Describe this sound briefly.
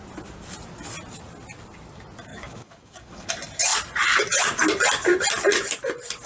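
Hand pump of a Chapin 1-gallon plastic garden sprayer being worked to pressurize it.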